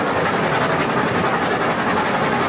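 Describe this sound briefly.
Train of replica vintage railway carriages running through a tunnel: a steady rush of wheel and rail noise, echoing off the tunnel walls.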